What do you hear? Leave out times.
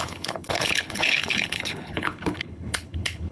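Close-up packing sounds: paper sheets crinkling and tearing, with many sharp clicks and taps from small plastic storage boxes and their snap-clip latches.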